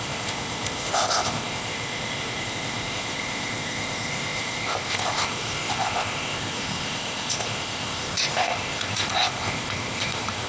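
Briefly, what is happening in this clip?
Chinese cleaver slicing cooked goat meat on a wooden chopping board. It makes irregular runs of sharp knocks on the board and short metallic clinks where the blade meets the metal skewer holding the meat.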